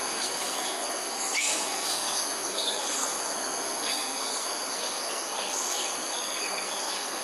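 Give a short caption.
A steady high-pitched insect chorus with a few short, high chirps scattered through it.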